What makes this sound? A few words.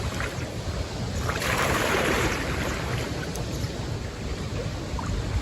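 water splashing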